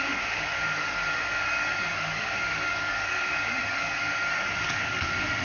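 Model train locomotives running slowly on layout track: a steady electric motor whine and hum, with a couple of light clicks from the wheels about four and a half seconds in.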